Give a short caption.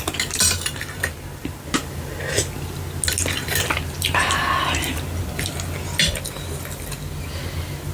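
Close-up clicking and tapping of spotted babylon sea snail shells as a wooden toothpick picks the meat out, with shells knocking on a glass bowl and wet sauce sounds. The clicks are irregular.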